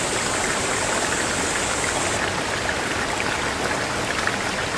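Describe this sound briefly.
Mountain stream rushing over rocks and small cascades: a steady, even rush of water.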